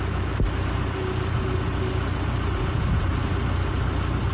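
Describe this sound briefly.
John Deere 310K backhoe loader's diesel engine running steadily at low speed as the machine is driven and its loader arms lift, with several sharp knocks and a few brief clanking bursts.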